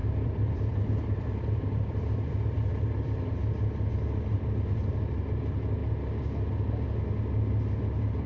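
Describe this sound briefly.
Inside a 2011 NABI 416.15 transit bus: its Cummins ISL9 diesel engine runs with a steady low drone.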